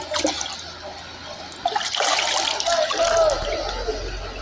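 A hooked carp thrashing at the surface in shallow water, splashing twice: a short splash just after the start and a louder one about two seconds in.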